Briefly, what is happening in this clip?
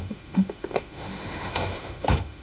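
Small hand tool working along a thin walnut plank while tapering it: faint scraping strokes broken by scattered sharp clicks and taps as the tools and a steel rule are handled.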